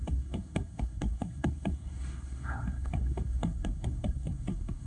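Apple Pencil tip tapping on an iPad Pro's glass screen in quick short sketching strokes, about five light ticks a second.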